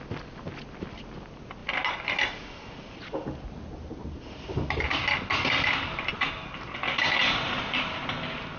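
Metal clinking and rattling in three short bursts, about one and a half, four and a half and seven seconds in.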